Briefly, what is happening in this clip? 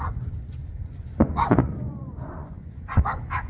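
Aerial fireworks bursting overhead: a string of sharp bangs and pops at irregular intervals over a steady low rumble.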